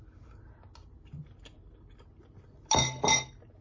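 Two quick clinks of a metal utensil against a ceramic bowl near the end, a third of a second apart.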